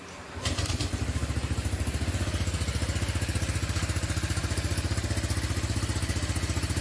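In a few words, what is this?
scooter engine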